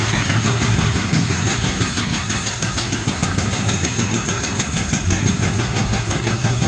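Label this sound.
engine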